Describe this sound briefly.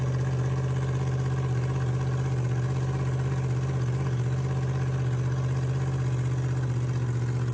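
Yamaha R1's crossplane inline-four engine idling steadily with no exhaust fitted, so it runs bloody loud through the open headers.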